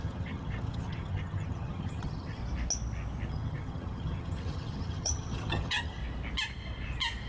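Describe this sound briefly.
Ducks calling on the water: scattered short calls.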